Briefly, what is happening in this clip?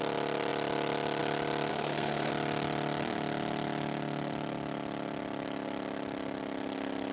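Triumph Bonneville Scrambler 900's 900cc parallel-twin engine running through an aftermarket exhaust on the move.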